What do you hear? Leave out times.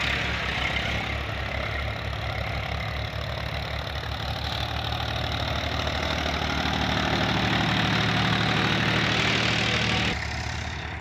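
Diesel engines of a Mahindra 275 DI and an Eicher 380 tractor running steadily under load while pulling cultivators through dry soil.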